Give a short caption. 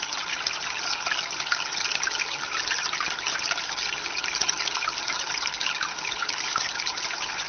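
Concrete-and-natural-stone tabletop water fountain running: water trickling steadily over the stones into its pool, with fine splashes and drips.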